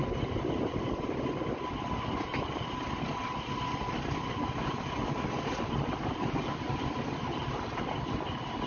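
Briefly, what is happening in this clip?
Diesel-hauled passenger train running along the track, heard from a carriage: a steady rumble of wheels on rails.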